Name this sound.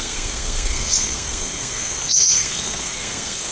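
insects and bird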